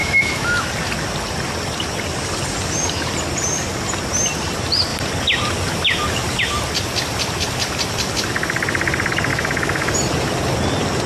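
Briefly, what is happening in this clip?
Several birds calling over steady outdoor background noise.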